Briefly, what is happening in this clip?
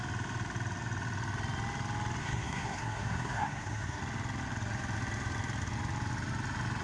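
Two Cub Cadet garden tractor engines running together at a steady, even pace under load, pulling on a double tree hitch.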